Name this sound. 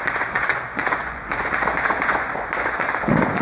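bangs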